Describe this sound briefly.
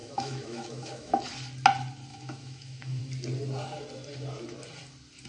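A wooden spatula stirring and scraping whole spices (fennel seeds, black peppercorns and dried red chillies) around a nonstick pan in hot oil, with a sizzle and scattered sharp clicks, over a steady low hum. The spices are being roasted in the oil until they crackle.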